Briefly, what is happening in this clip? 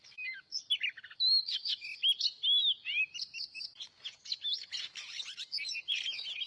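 Oriental magpie-robin singing: a fast, varied run of whistles, trills and chattering notes with hardly a pause.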